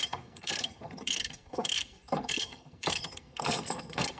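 Ratcheting load binder on a tie-down chain being cranked, its pawl clicking in short bursts about every half second as the handle is worked back and forth. The binder is being run open to let out chain length.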